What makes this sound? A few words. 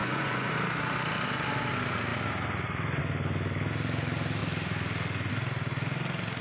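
engine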